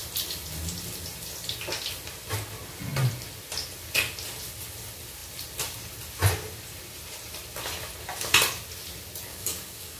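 Milkfish steaks frying in oil, with a faint steady sizzle. Metal tongs click and clink against the pan now and then as the pieces are lifted out.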